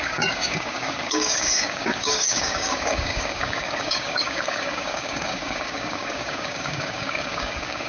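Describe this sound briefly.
Pabda fish curry in mustard sauce bubbling and sizzling in a wok.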